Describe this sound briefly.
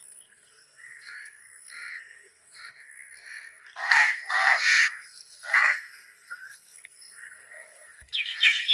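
House crows cawing.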